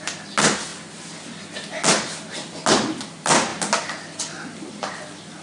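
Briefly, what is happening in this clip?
A child skipping rope on a tiled floor.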